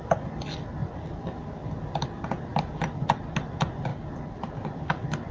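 Slime being poked and pressed with fingers, giving off a string of sharp little clicks and pops of trapped air, sparse at first and coming faster from about halfway through.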